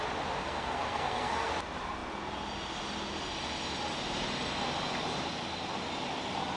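Steady city-street traffic ambience: an even hum of traffic with no clear single event, shifting slightly about one and a half seconds in.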